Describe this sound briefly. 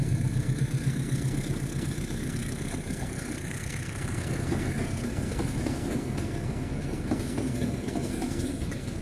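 Passenger train passing at speed.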